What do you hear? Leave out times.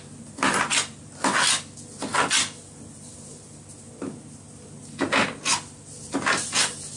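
Kitchen knife cutting through an onion onto a tray.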